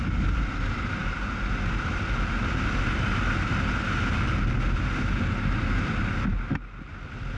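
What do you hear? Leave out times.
Motorcycle pulling away and speeding up.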